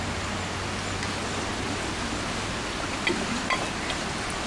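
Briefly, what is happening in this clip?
Outdoor mealtime ambience.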